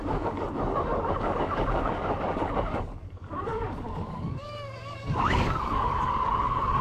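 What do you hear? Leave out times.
Electric motor and gear drivetrain of a 1/6-scale Axial SCX6 RC crawler whining as it climbs over rock, the pitch wavering and dipping as the throttle is eased and reapplied.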